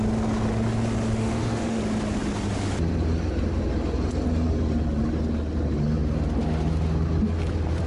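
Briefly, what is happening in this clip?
Sherp all-terrain vehicle's diesel engine running, its pitch rising and falling with the revs, over a steady rushing noise.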